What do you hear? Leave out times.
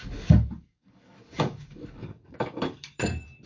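Improvised screw puller on a Lada Priora suspension arm, a nut wound down a threaded stud against an old bearing race with a wrench, pressing out the rubber-metal silent block.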